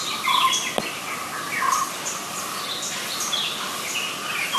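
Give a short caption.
Birds calling outdoors.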